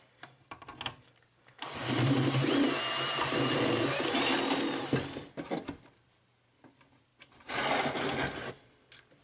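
Small handheld power tool running a bit into the metal chassis of a tube tuner to enlarge the hole for a new power cord. It runs once for about three and a half seconds, with a wavering motor whine over the cutting noise, then gives a second, shorter burst of about a second.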